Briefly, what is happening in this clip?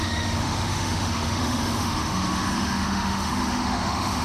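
Large stadium crowd cheering and screaming in one continuous roar.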